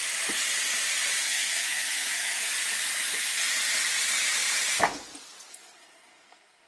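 Thin stream of water running from a bathroom mixer tap into the sink as a steady hiss. It stops about five seconds in with a sharp knock, and a few faint drips follow.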